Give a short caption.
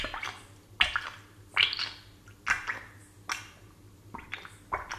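Bubbles in a glass of water.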